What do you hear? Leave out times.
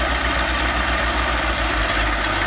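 Siamese Twin Caterpillar D8 crawler tractor's diesel engine running with a low, even throb.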